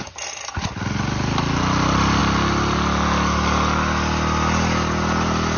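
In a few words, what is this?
brush cutter engine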